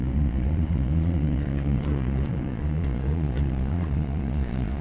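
SuperCat-class offshore racing catamarans running flat out, a loud, steady, low engine drone.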